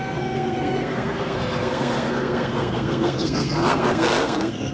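NASCAR stock cars racing around the oval, several V8 engines running at high revs at once. The sound swells to its loudest as a pack of cars goes by about four seconds in, their pitch bending as they pass.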